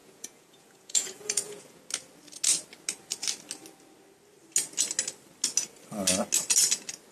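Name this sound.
phone holder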